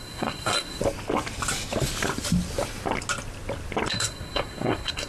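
Close-miked mouth sounds of drinking and chewing: irregular small wet clicks and smacks, with swallows from gulping a glass of juice.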